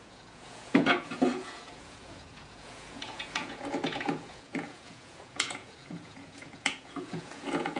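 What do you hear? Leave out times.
Light knocks, taps and clicks of a wooden chipboard cabinet door being handled, swung on its hinges and closed against the cabinet.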